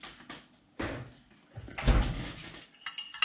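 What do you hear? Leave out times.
Kitchen clatter: cutlery and crockery knocking and clinking in a run of separate knocks.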